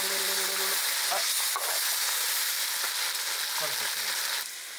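Loud sizzling and hissing as water is poured from a ladle into a hot pan of frying chicken curry, the water boiling and spitting on contact with the oil. The sizzle stops abruptly near the end.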